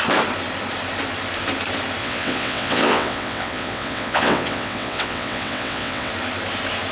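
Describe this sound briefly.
Sliced pork and onion in ginger-pork sauce sizzling steadily in a frying pan as they are stirred with chopsticks.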